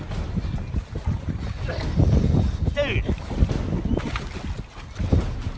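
Wind buffeting the microphone on a small boat on choppy open water, a gusty low rumble throughout. A short vocal exclamation about two and a half seconds in.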